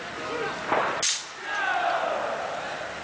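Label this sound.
pistol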